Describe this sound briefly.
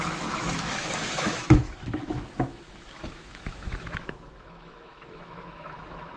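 Water running from a kitchen tap into a stainless-steel sink and down its freshly snaked drain, a test run after breaking through a grease clog in the drain line.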